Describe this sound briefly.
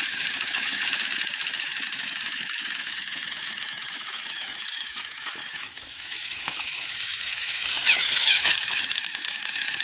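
Motorised toy trains running: small battery-powered motors and gears give a steady, high-pitched rattling buzz, with plastic wheels clattering on the track.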